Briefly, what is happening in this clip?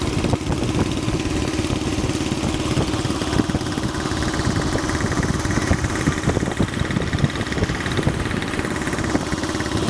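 Motorcycle engine running steadily at cruising speed, with wind and road noise from travelling alongside it.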